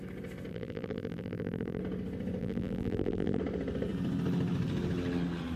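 Low-flying spray helicopter approaching and passing overhead: rapid rotor blade chop over a steady engine tone, growing louder as it comes over, with a slight drop in pitch near the end.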